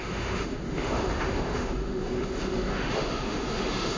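Steady low electrical hum with room noise and no speech.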